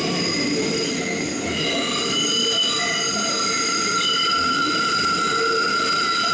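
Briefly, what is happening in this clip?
R142 New York subway car running on the rails, heard from inside the car: a steady low rumble with its steel wheels squealing in several high, drawn-out tones against the rails.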